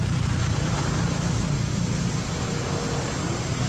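Steady outdoor background noise: a low rumble with an even hiss over it, no distinct calls or knocks.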